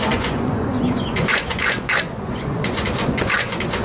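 Giant anteaters' claws scraping and tapping on a plastic crate as a baby wrestles with its mother: about five short bursts of rapid clicking and scratching.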